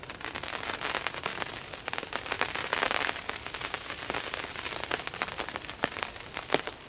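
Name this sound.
rain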